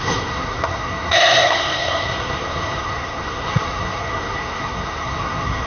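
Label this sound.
football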